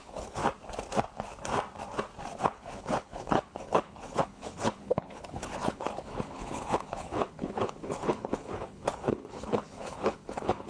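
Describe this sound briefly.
Biting and chewing clumps of powdery deep-freezer frost, close-miked.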